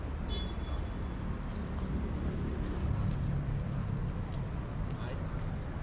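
City-centre street ambience: a steady low rumble of traffic with people's voices in the background, and a brief high-pitched tone about half a second in.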